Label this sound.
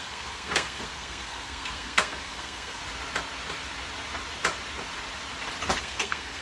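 exercise equipment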